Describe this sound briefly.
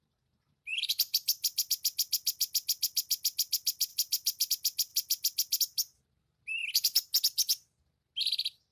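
Recorded birdsong of cucak cungkok, cililin and kapas tembak mixed together: a run of short, sharp high chirps that sweep down in pitch.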